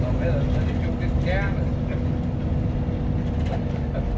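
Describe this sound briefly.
Diesel bus engine and drivetrain heard from inside the passenger cabin while the bus drives along, a steady low rumble with the engine note climbing and dropping several times as it speeds up and eases off.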